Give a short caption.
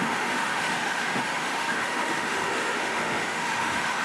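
Battery-powered Distler H0 toy train running on its metal track, its small electric motor and wheels making a steady running noise.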